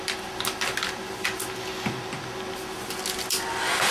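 Small clicks and crinkles of hands pressing a strip of double-sided tape onto a plastic shrink sleeve around a drink can, with a sharper click about three and a half seconds in.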